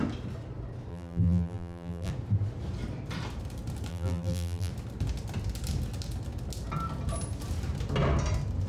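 Split firewood being handled and fed into the firebox of a wood-fired bread oven: irregular wooden knocks and clatter, with a louder burst of clattering near the end.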